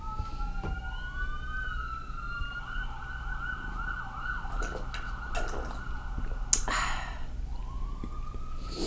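Emergency vehicle sirens going by: two overlapping wails glide up and down, switch to a fast yelp for a few seconds in the middle, then a rising wail returns near the end.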